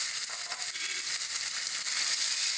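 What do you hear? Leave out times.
Hot oil in a wok crackling lightly.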